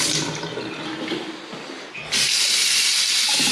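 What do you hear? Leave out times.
Two newly installed Kohler Numista bathroom faucets running one after the other, each a steady stream of tap water splashing into an undermount ceramic sink basin.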